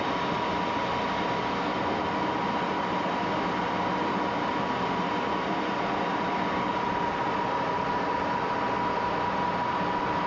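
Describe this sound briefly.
An 80-year-old Axelson heavy-duty gear-head engine lathe runs steadily, with a constant high whine, while a ground carbide tool cuts along a 3/8-inch O1 drill rod steadied by a follow rest.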